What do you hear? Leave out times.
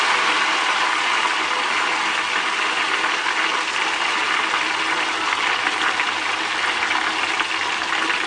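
Ghevar batter frying in very hot ghee in a steel pot.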